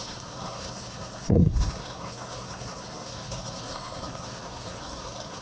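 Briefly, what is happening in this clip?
Thick egusi soup simmering in a pot, a steady bubbling.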